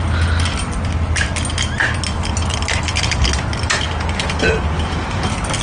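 Handling noise from a handheld camera carried while walking out through a house door, with scattered clicks and knocks. The two loudest are sharp clicks about two and four seconds in, as the door is opened and shut.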